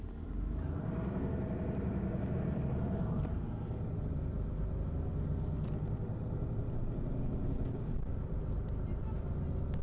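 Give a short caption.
Diesel engine of a Mercedes-Benz Citaro city bus running, its drone rising and falling in level several times as the load changes, with a few short knocks.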